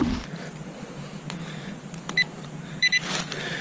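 Minelab Equinox 800 metal detector giving a short beep about two seconds in, then a quick run of three or four beeps near the end, sounding off a buried metal target. A faint knock comes at the start.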